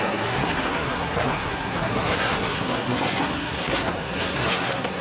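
Wind buffeting the microphone over the wash of waves and a boat running through the inlet, with several brief gusts or splashes cutting through.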